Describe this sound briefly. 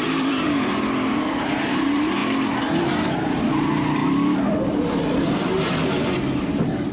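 Twin-turbo 5.3-litre V8 of a Corvette C6 drift car revving up and down hard through a drift, with tyres skidding and squealing.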